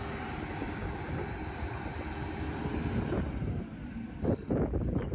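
A JCB 3CX backhoe loader's diesel engine runs steadily under load while the rear hoe works the bucket in sand. A few sharp clunks come about four and a half seconds in.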